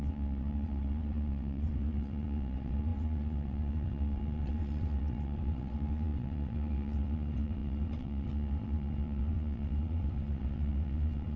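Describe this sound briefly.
Airbus A350 engine and airframe noise heard from inside the cabin.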